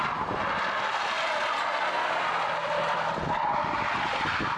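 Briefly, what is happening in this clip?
Car tyres squealing on asphalt as a sedan slides sideways in a sustained drift, the squeal wavering in pitch, with the engine running hard underneath.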